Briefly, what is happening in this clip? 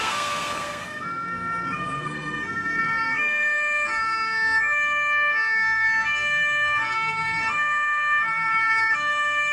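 Two-tone sirens of unmarked police cars, stepping back and forth between a high and a low note, with more than one siren sounding at once.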